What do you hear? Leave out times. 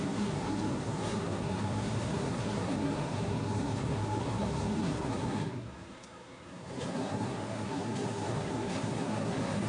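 Hydraulic press's pump motor running steadily while the ram compresses brake-lining mix in a mould.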